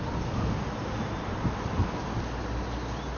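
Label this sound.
bird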